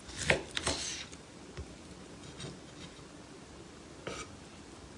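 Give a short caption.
Chef's knife slicing through a seared beef steak and knocking on a wooden cutting board.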